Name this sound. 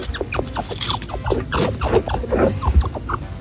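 chinchilla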